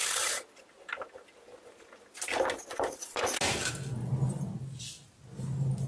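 Drill bit cutting a steel part on a metal lathe, with a steady high whine, cuts off sharply about half a second in. A few clicks and knocks follow, then a low hum as the lathe chuck turns again.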